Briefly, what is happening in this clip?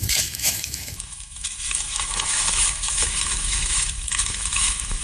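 Birch-wood campfire crackling.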